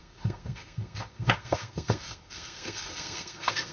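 Toy packaging being handled in a cardboard box: irregular knocks and taps, then a steady rustle over the last second or so.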